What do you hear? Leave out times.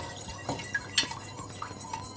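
Wire whisk beating egg yolks and milk in a stainless steel pot, scraping and clinking against the metal, with a few sharper clinks.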